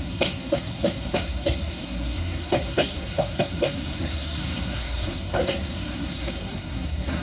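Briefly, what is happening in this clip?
Wooden spoon knocking and scraping against a metal cooking pot as a tomato stew is stirred.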